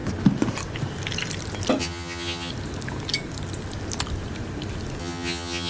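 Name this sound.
clicks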